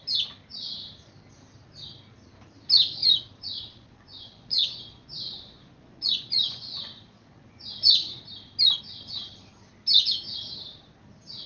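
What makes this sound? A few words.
white-eye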